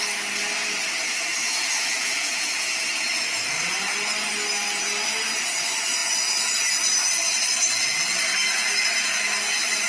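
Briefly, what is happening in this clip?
Band sawmill blade cutting lengthwise through a hardwood log, a steady hissing rasp with a high whine.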